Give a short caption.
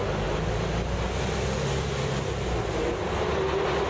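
Tour bus in motion, its engine running low and steady under road and street noise, heard from the open upper deck.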